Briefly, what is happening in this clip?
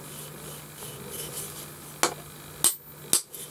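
Scattered sharp clicks and knocks of a wooden Japanese block plane being handled as its steel blade and chip breaker are refitted into the wooden body.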